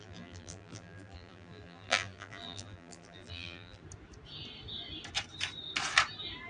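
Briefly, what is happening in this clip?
Plastic Lego pieces handled and pressed together in the fingers: scattered light clicks and taps, with a few louder snaps.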